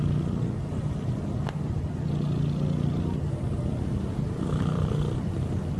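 White cat purring steadily while it is stroked, the purr swelling in stretches every couple of seconds with its breathing. A single sharp click about one and a half seconds in.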